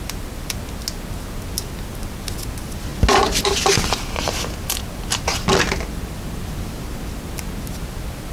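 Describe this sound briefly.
Soft clicks and brief rustles of small paper die-cuts and foam adhesive dots being peeled and pressed by hand on a craft mat.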